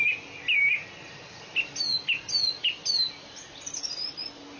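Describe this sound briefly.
Several birds calling and chirping, with short whistled notes, rising sweeps and quick rattling trills scattered all through, over a steady background hiss.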